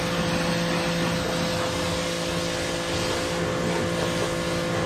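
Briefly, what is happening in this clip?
Small pressure washer running steadily: the motor and pump give a constant hum under the hiss of the water jet.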